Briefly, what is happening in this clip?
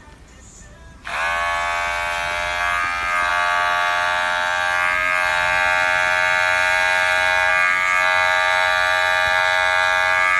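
A small electric motor buzzing at a steady pitch.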